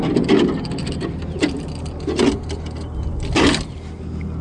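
A caught redfish being handled and unhooked aboard a small boat: a few short knocks and rattles from fish, lure and hands, over a steady low hum.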